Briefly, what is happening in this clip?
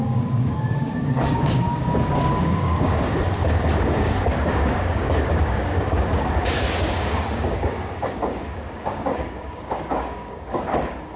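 Hiroden 3900-series articulated tram passing close by on street track.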